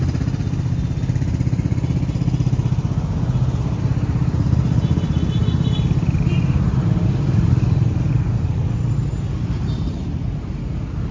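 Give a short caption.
Busy road traffic passing: a steady mix of engine hum and tyre noise that swells and fades as vehicles go by.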